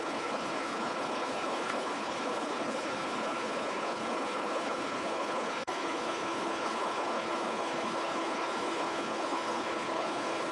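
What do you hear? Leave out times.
FPT AREA M80 travelling column milling machine running.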